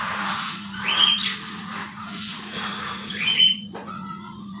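Okra being stir-fried in a wok: a spatula scraping through the pan in strokes about once a second. A bird gives a rising, whistle-like chirp twice.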